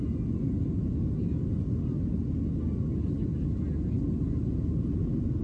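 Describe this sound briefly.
Boeing 737-700 cabin noise heard from a window seat during the climb after takeoff: a steady, loud low rumble of the CFM56-7B engines at climb thrust and the airflow over the fuselage.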